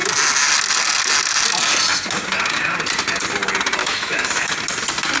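Small battery-powered vibrating toy bug buzzing and rattling as it skitters across a plastic arena floor, with frequent sharp clicks as it knocks against the plastic walls and posts.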